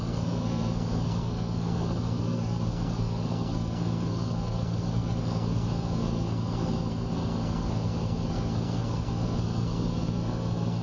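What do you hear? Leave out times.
Single-engine light aircraft's engine and propeller running steadily in flight, heard inside the cabin.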